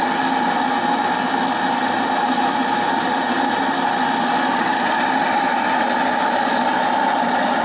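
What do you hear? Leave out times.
Samsung WF0800NCE front-loading washing machine running its drum-clean cycle: a loud, steady motor hum with rattle and vibration from the turning drum.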